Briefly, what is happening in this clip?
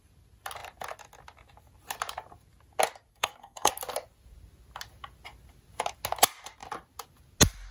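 Clicks, knocks and scraping of a toy ambulance being handled up close, in several bursts with short pauses between them.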